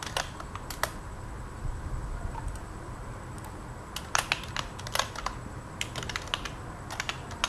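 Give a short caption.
Typing on a computer keyboard: irregular runs of keystrokes.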